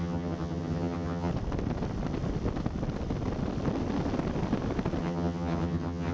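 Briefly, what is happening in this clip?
Quicksilver MX ultralight aircraft in flight: its engine and propeller run at a steady drone, mixed with heavy wind rushing over the microphone.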